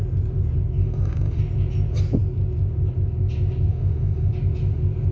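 A ship's engine running steadily under way, a deep even rumble with a steady hum over it. A brief squeak sounds about two seconds in.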